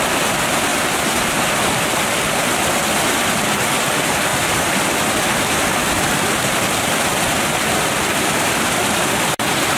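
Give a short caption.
Water pouring over a small rocky spillway into a foaming pool: a steady, even rush of falling water.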